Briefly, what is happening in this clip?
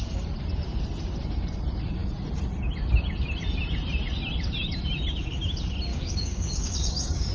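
Spring birds singing: short repeated phrases, trills and quick downward-sweeping notes come and go throughout, over a steady low background rumble.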